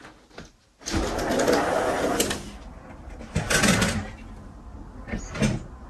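A glass balcony door being worked open: a sudden burst of rushing noise about half a second in, then two shorter knocks and scrapes.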